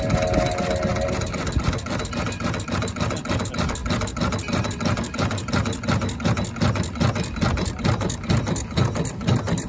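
A replica of Henry Ford's 1893 kitchen sink engine, a single-cylinder four-stroke gasoline engine, running steadily with its flywheel spinning, giving an even, regular beat of firing strokes.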